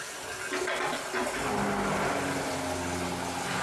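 A few sharp knocks, then, about one and a half seconds in, a Saniflo Sanigrind Pro grinder pump switches on and runs with a steady motor hum as it pumps away the flushed toilet water.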